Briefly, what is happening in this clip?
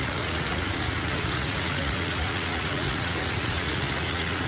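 Onion-tomato masala sizzling and bubbling in oil in a karahi, a steady hiss over a constant low hum.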